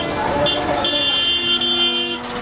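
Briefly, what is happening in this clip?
Vehicle horns honking repeatedly in busy street traffic, in a string of short blasts and longer held toots, mixed with men's voices.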